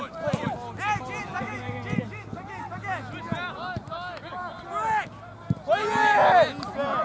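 Many overlapping shouts and calls from players and sideline spectators at an outdoor soccer match, loudest in a burst of shouting about five and a half seconds in, with a few sharp knocks of the ball being kicked.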